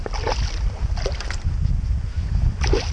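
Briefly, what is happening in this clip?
Four short water splashes at the surface beside the boat, where a landing net and a lure are in the water, over a steady low rumble of wind on the microphone.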